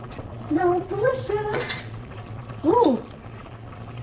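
A woman laughing in a few short, high-pitched notes that step upward, then one more rising-and-falling note, with light clinks of a glass jar and kitchen utensils. A steady low hum runs underneath.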